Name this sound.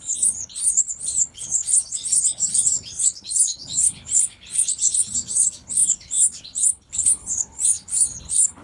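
goldfinch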